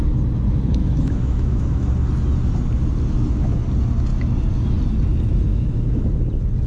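Steady low rumble with a continuous low hum.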